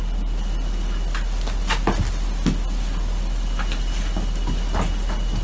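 Two domestic cats play-fighting: soft scattered thumps and scuffs of paws on a foam yoga mat and carpet, with a couple of louder thumps around two seconds in.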